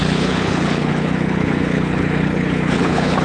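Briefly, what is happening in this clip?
A 1993 Sears Craftsman lawn tractor's 14 hp Kohler OHV engine running at a steady, even speed as the tractor is driven around on ice.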